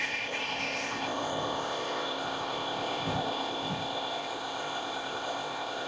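ShopBot CNC router cutting plywood: the router spindle runs with a steady whine as the bit cuts into the sheet.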